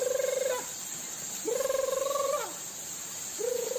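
A man's voice letting out three long, rough groans about two seconds apart. Each is held on one pitch and drops off at the end.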